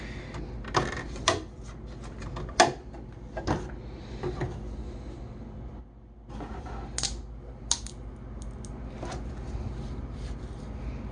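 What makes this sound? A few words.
plastic handling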